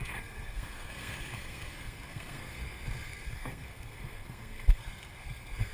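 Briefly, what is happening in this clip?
Sportfishing boat underway through the water, a steady rumble with wind buffeting the microphone.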